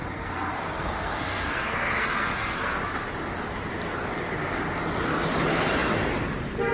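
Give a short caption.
City street traffic: cars drive past close by, one swell of tyre and engine noise after about a third of the time and another later.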